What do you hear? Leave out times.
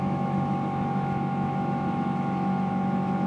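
Cabin noise of a Boeing 777-200ER climbing after takeoff: a steady, loud rush of its Rolls-Royce Trent 892 engines and airflow, with several steady humming tones on top.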